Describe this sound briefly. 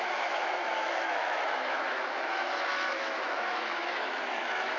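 A field of 360 sprint cars racing on a dirt oval. Their 360-cubic-inch V8 engines run continuously, several at once, their pitch rising and falling as the cars accelerate off and lift into the corners.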